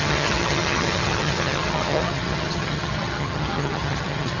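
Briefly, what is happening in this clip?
Steady outdoor background noise with a low, even hum underneath and faint, distant voices.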